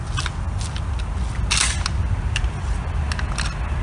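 A single sharp gunshot crack about two seconds in, heard at a distance, over a low outdoor background with a few faint clicks.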